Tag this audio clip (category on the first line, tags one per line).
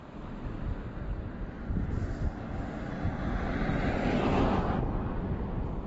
Sound effects > Vehicles
vehicle
traffic
car